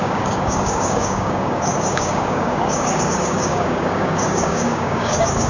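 Insects chirping: short high trills, each a quick string of a few pulses, repeating about once a second over a steady low rumble of background noise.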